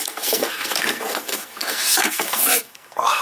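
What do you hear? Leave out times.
Cardboard packaging rustling and scraping as a boxed film set is pulled up out of its cardboard shipping box, with irregular short scrapes and taps throughout.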